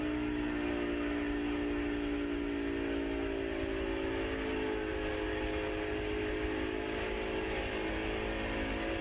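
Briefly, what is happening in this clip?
Chevrolet Duramax diesel pickup engine running away at high rpm on a chassis dyno.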